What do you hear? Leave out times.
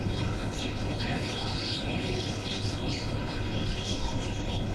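A hand mixing flour and warm water into dough in a bowl: quiet rubbing and squishing.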